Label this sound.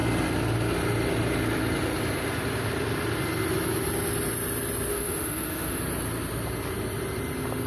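truck engine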